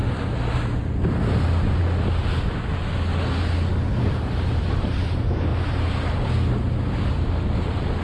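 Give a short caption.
A Blue Wave 2800 Makaira center-console running fast through rough seas: wind buffeting the microphone over rushing water and hull spray, with the steady low drone of its twin 300 hp outboards underneath.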